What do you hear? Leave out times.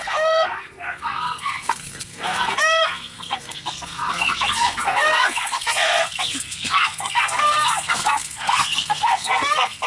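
A flock of chickens clucking and squawking, many calls overlapping without a break.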